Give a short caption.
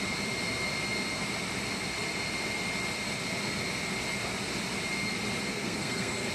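Steady machinery-room noise.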